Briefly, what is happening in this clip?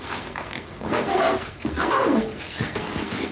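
Zipper on a Coleman soft-sided cooler bag being pulled closed around the lid in a series of short, uneven pulls, with the bag's fabric rustling.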